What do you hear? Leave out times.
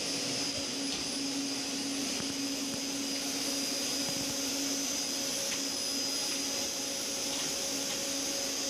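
Loud, steady machinery noise.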